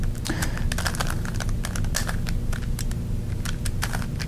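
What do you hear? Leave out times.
Irregular clicking and clacking of a 3x3 Rubik's Cube's plastic layers being turned quickly by hand through a corner-twisting move sequence.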